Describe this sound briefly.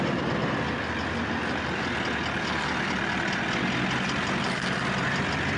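Four-wheel-drive vehicle driving on a trail, its engine running steadily under a continuous noisy rumble.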